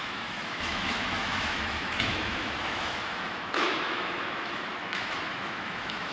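Ice hockey play in an indoor rink: skates scraping the ice under a steady arena rumble, broken by a few sharp knocks of stick, puck and boards, the loudest just before four seconds in.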